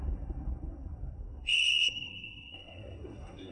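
A single short, steady whistle blast about halfway through, the kind a referee gives to start play. Before it, a deep low rumble fades away.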